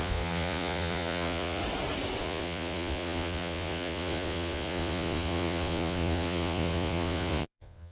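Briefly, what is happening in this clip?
Small waterfall.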